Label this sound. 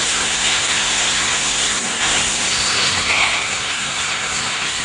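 dominoes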